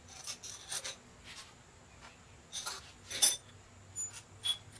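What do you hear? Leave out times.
Clicks and knocks of tools and metal parts being handled at a machine vise.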